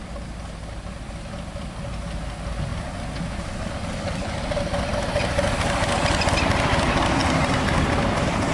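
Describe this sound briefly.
7¼-inch gauge miniature train approaching, passing close by and running away.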